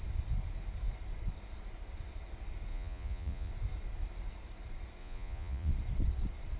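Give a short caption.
A steady chorus of night insects, crickets, chirring without a break. A few low thumps and rumbles come over it.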